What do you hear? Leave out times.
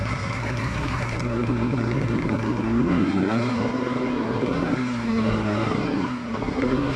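Honda Pilot buggy with a Ski-Doo 670 two-stroke snowmobile engine swap revving up and down as it is driven through mud.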